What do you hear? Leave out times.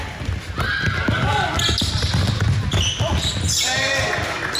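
Live basketball game sound in a gym: a basketball bouncing on the hardwood floor over players' voices.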